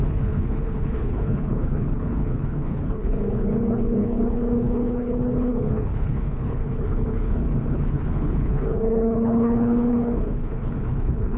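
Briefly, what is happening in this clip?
Ford Mustang's engine and exhaust running on E85 at a steady cruise, heard from inside the cabin over road noise.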